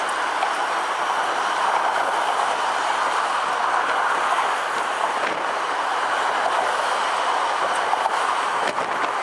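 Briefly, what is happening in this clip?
Steady rushing road and wind noise heard from an open-air fire engine on the move: its engine, tyres and the surrounding traffic blend into one constant roar.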